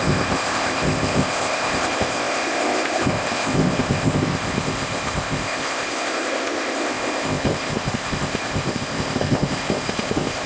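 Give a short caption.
Helicopter rotor and engine noise heard from on board, a steady loud rush with a low rumble that keeps rising and falling, and a faint steady high-pitched whine.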